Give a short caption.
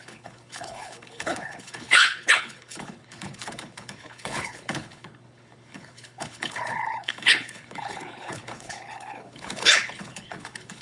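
French bulldog puppies yapping: short, sharp, high puppy barks.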